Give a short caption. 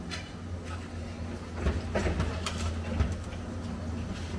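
Excavator's diesel engine running steadily while scrap metal clanks and scrapes in a dump truck bed, with irregular sharp metallic knocks now and then.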